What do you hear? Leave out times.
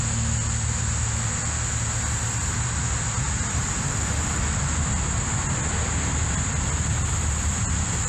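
Steady, high-pitched drone of insects.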